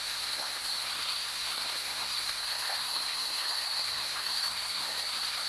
華龍巷, Yuchi Township, Nantou County - Cicadas and Flow sound
Small streams, Cicadas called, Flow sound, Birds called
Zoom H2n Saprial audio
Nantou County, Yuchi Township, 華龍巷43號